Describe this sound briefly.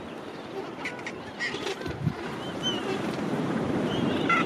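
Gentoo penguins calling in a breeding colony.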